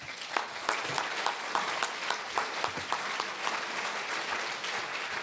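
Audience applauding, starting abruptly. One nearby clapper stands out with even claps about three a second for the first few seconds.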